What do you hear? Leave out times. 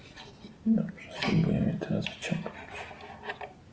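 Small wooden chess pieces being handled close to the microphone: many quick clicks and knocks of wood against wood and soft taps on a felt-lined wooden box.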